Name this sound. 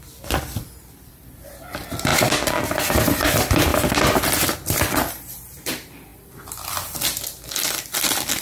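paper and plastic bag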